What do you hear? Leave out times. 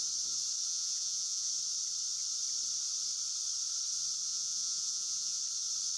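Chorus of 17-year periodical cicadas (Magicicada, Brood III) massed in the trees: a steady, deafening, high-pitched drone that never lets up, with a fainter, lower steady tone beneath it.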